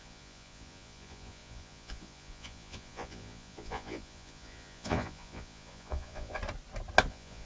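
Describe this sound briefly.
Scattered small clicks and knocks as a CB radio's metal screen cover is handled and fitted on the workbench.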